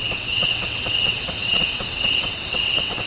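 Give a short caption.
Night chorus of crickets: a steady, high-pitched chirping that pulses evenly and without a break.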